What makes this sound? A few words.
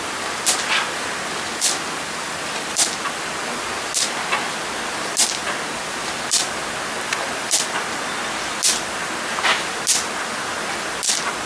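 bingo balls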